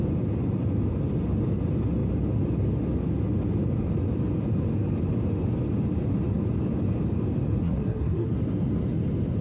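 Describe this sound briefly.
Airbus A320 cabin noise during the climb after takeoff, heard through the cabin by a window seat: a steady, loud, low roar of the jet engines and the airflow.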